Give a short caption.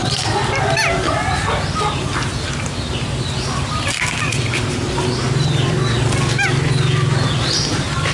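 Dry banana-leaf wrapper crackling and rustling in the hands as it is peeled open.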